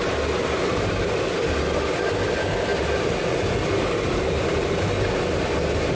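Steady engine and road noise of a car driving slowly, heard from inside the cabin.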